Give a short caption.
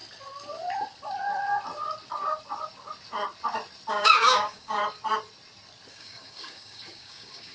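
Hen calling.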